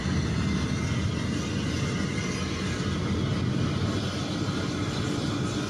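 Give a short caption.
Hino intercity bus's diesel engine and exhaust running steadily under way, a continuous drone heard from inside a car following close behind, mixed with the car's road noise.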